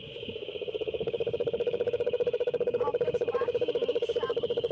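A frog calling up close: a long, loud, rapid pulsed trill that swells over the first second and then holds steady. Behind it is a steady high-pitched chorus of insects or other frogs, with a few short chirps from another frog.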